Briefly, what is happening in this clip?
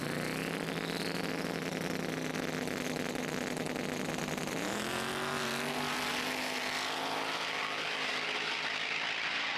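Drag-racing cars at the starting line.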